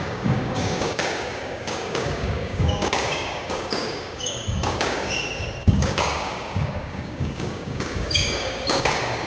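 Squash rally: the ball cracking off rackets and knocking against the court walls, with short high squeaks of shoes on the wooden floor. The loudest hit comes about six seconds in.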